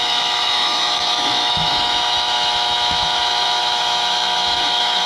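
Greenwave broadband EMI meter's speaker giving out a steady hum of many layered tones. It is the audible sign of high-frequency noise, 'dirty electricity', on the mains line, which the plugged-in PS Audio Noise Harvester is doing nothing to reduce.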